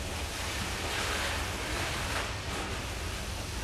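Loaded coal hopper cars rolling past on a freight train: a steady rumble of wheels on rail mixed with the rushing hiss of the coal sprayer's water falling onto the cars, swelling slightly about one and a half seconds in.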